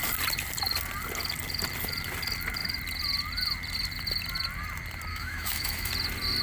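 Night chorus of insects and frogs at a rice-field canal. A steady high-pitched drone runs under a short high trill repeated about three times a second, with scattered short rising-and-falling chirps.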